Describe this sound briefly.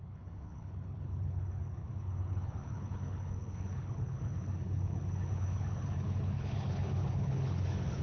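GE B40-8 diesel-electric locomotive running under power as it comes out of a tunnel and approaches. Its low engine drone grows steadily louder, with a thin high steady whine above it.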